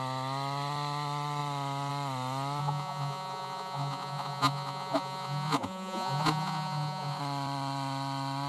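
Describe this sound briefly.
Tuned-up New West 588 two-stroke chainsaw at full throttle, cutting into a hardwood tree trunk.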